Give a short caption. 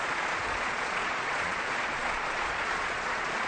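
Audience applause: a few scattered claps.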